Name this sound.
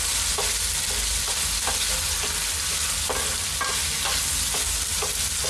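stirring pan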